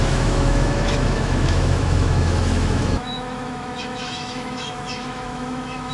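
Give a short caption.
Diesel engines of silage trucks and tractors running steadily while loads are hauled and dumped at the bunker silo.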